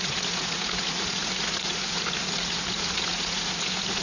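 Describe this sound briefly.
Steady rain falling, with scattered drops ticking, and two long rolls of thunder.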